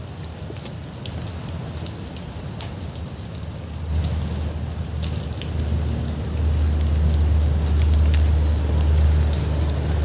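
Outdoor ambience in falling wet snow: scattered light ticks and patter over a faint hiss, with a low rumble that grows louder about halfway through.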